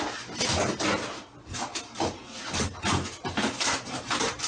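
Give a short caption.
Cardboard and plastic packaging rustling and scraping as parts are pulled out of a monitor box.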